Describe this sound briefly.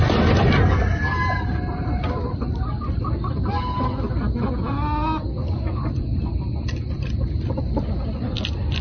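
Chickens clucking.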